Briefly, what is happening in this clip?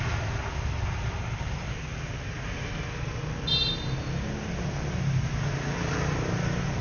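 Steady low rumble of background road traffic.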